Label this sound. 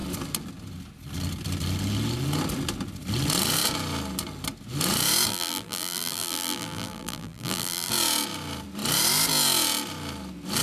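car exhaust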